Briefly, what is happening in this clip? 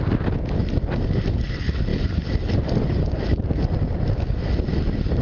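Wind buffeting a head-mounted camera's microphone as a skier runs downhill, with skis hissing over the snow beneath.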